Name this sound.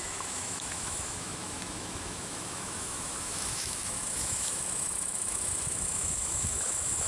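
insect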